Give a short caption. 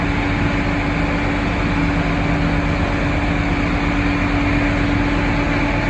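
Blanchard 72HD-120 rotary surface grinder running under power, its large chuck table rotating: a steady mechanical hum with a constant low tone.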